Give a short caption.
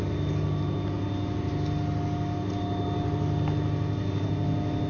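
Steady hum and whine of a powered large 3D sign printer, its fans and energized motors running.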